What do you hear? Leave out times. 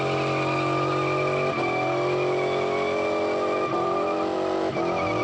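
V8 Holden Commodore doing a burnout: the engine is held at high revs while the spinning rear tyres squeal against the pad.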